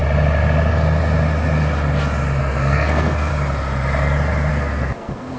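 Crawler bulldozer's diesel engine running steadily as it pushes earth with its blade, a deep, even drone. It cuts off abruptly about five seconds in.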